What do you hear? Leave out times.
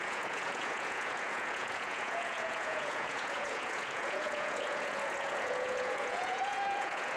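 Audience applauding steadily.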